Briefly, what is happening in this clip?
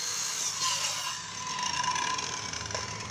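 Handheld electric circular saw starting up and cutting through a thick timber beam.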